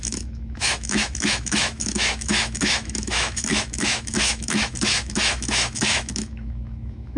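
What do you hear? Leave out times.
Hand spray bottle squirting water onto a dirty rock to wash it.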